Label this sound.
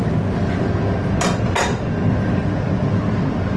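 dishes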